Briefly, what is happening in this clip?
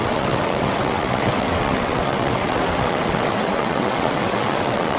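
Steady rushing of flowing river water, an even wash of noise with no bird calls standing out.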